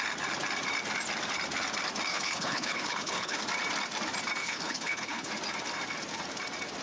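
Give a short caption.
Steam traction engines driving past, with a steady clanking and hissing mechanical noise.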